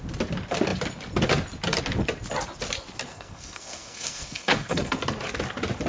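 Paws and claws of two Great Danes clattering and thudding on wooden deck boards as they run and wrestle. The knocks are quick and irregular.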